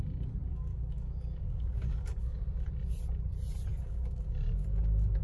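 Peugeot 406 driving slowly, heard from inside the cabin: a steady low rumble of engine and road noise that grows louder about four and a half seconds in.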